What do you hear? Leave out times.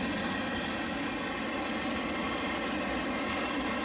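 Freight cars of a Florida East Coast Railway train rolling past on the rails.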